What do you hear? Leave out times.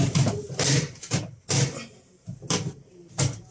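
Plastic clicks and knocks from an LG washing machine door frame and its glass bowl as the parts are pressed and snapped together: a run of sharp, irregular taps with short pauses between them.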